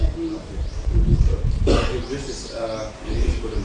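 Birds chirping repeatedly over a low rumble, with faint voices in the background and a sharp click about two seconds in.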